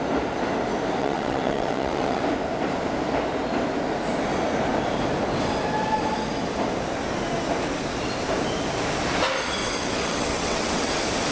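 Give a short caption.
An R32 subway train rolling into a station along the platform, its wheels running on the rails in a loud, steady rumble.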